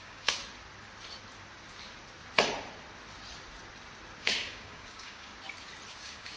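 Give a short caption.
Steel hand trowel working wet cement mortar.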